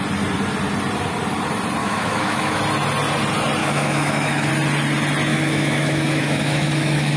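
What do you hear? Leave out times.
Heavy vehicles climbing a steep road with diesel engines working, a coach bus and motorcycles passing first.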